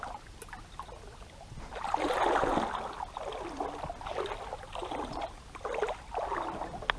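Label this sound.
water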